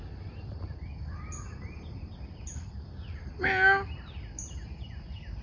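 Woodland birds singing: many quick, downward-slurred chirps, with a very high short peep about once a second, over a low steady background rumble. About two-thirds of the way through, a louder, brief wavering voice-like call stands out over the birdsong.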